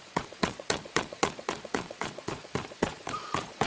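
A rapid run of sharp, evenly spaced knocks or steps, about four a second.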